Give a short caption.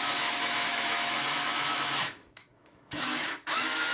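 Tilswall cordless electric screwdriver driving a 1.5-inch construction screw into a 2x4 without a pre-drilled hole. It starts with about five short trigger bursts, each rising and falling in pitch.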